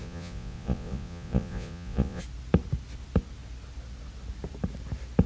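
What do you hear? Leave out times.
Apple Pencil tip tapping and sliding on an iPad's glass screen during sketching: irregular short taps with a few faint scratchy strokes, over a faint low hum.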